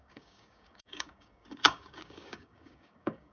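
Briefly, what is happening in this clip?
Irregular plastic clicks and knocks of USB plugs, a USB power tester and a wall charger being fitted together and pushed into a power strip socket.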